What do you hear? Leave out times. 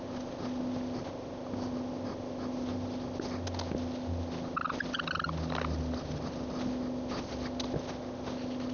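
Cotton ball squeaking against the glass of a telescope objective lens element as it is wiped dry of alcohol, in two short bouts of choppy squeaks. A low steady hum runs underneath, with a few faint clicks.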